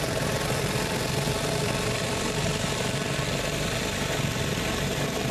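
Mi-T-M 20-inch surface cleaner being pushed over concrete, its spinning spray jets hissing steadily on the surface, over the drone of the pressure washer's engine.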